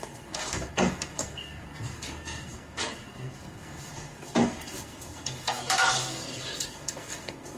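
Knocks and clatters of electric barbecue grill parts, the wire grill racks and plastic drip tray, being handled on a wooden table: a handful of sharp hits, loudest about half a second in and midway through, over a faint steady hum.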